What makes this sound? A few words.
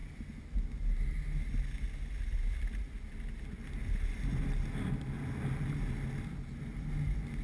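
wind noise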